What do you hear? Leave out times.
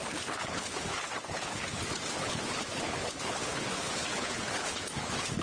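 Wind and heavy rain of an approaching tornado: a loud, steady rush full of constant crackling hits.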